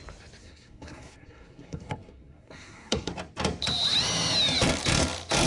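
Milwaukee cordless impact wrench tightening a skid plate mounting bolt: a short burst about two and a half seconds in, then a longer run of about two seconds with a high motor whine, cutting off near the end. A few light clicks come before it.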